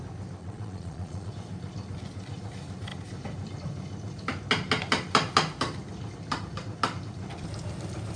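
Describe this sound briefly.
A slotted spoon stirring and scraping a thick fried masala around a pot, with clicks and one sharp knock of the spoon against the pot.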